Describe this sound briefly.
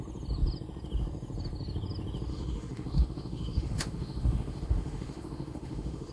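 Low rumble and irregular bumps on the phone's microphone.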